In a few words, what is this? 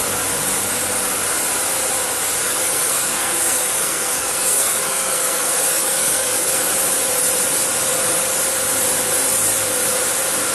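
spray gun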